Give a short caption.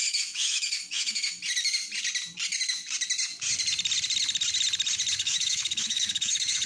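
Lure recording of Sunda pygmy woodpecker calls: a dense, unbroken run of rapid, high chirping and trilling, played continuously.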